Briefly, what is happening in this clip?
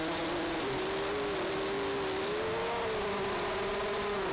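Small high-revving motor of a radio-controlled car heard from a camera riding on it, its pitch rising and falling continually as the throttle is worked, over a steady rushing noise from the ride across rough grass. Very loud throughout.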